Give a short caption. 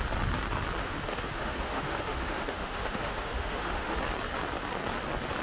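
Rain falling steadily, a dense even hiss of drops striking the ground and surfaces.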